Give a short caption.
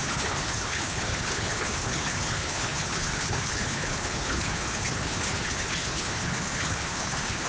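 Hailstorm with heavy rain: a steady, dense hiss of falling precipitation, peppered with many sharp ticks of hailstones striking hard surfaces.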